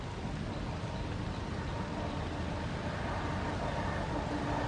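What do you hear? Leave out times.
Steady outdoor rumble of wind and distant traffic.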